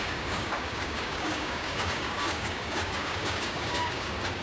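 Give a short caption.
Freight train cars rolling steadily past: a continuous rumble of steel wheels on rail, with irregular clicks and clanks as the wheels cross rail joints.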